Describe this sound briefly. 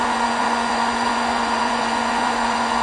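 Handheld electric heat gun running steadily with a constant blower hum and hiss, used to soften an old vinyl decal's adhesive on the truck's steel body for peeling.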